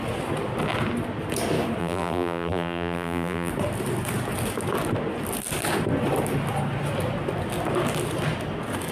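Scattered handling sounds from a plastic food tub as its sealing tape is cut with small scissors: irregular light clicks, taps and rustles, with a cluster of sharper clicks about five and a half seconds in.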